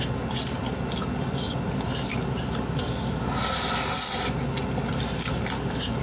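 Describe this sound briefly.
Close-miked chewing of Jjapaghetti black-bean noodles: many short wet mouth clicks and smacks.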